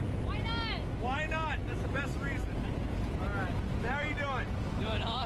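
Loud, steady drone of a jump plane's engine and propeller, heard from inside the cabin, with raised voices coming through it in short bursts.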